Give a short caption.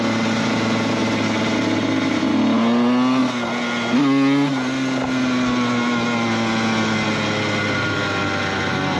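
Dirt bike engine running under way, its pitch rising with the throttle and falling off again several times.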